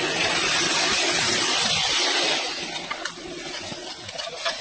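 Wide rice noodles and greens sizzling in a wok on a camp stove while a metal ladle stirs them. The sizzle is loudest for the first couple of seconds, then eases, with a few sharp clicks of the ladle against the wok.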